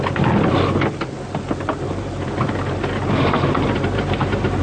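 Vehicle doors and latches being worked as people climb out in a hurry: a string of sharp clicks and knocks, the loudest about a second in, over the vehicle's steady low hum.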